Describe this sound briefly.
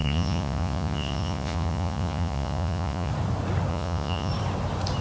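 Footsteps walking over ground.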